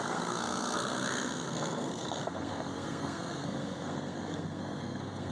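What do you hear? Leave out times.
A crowd of small motorcycles riding together, many engines running at once.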